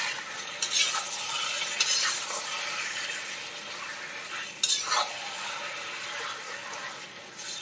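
Flat metal spatula stirring raw chicken pieces and onions in a heavy iron kadai, over a steady sizzle of oil. A few louder scrapes of the spatula against the pot come through.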